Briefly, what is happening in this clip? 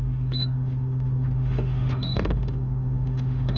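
Boat motor idling steadily with a low hum.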